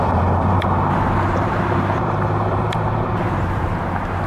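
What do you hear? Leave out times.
Crows cawing while picking up peanuts, with cars going by on the street.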